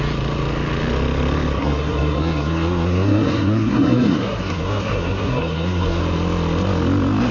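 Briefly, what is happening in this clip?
Enduro dirt bike engine heard from on board under hard riding, its note climbing and dropping in steps as the rider changes gear and rolls on and off the throttle.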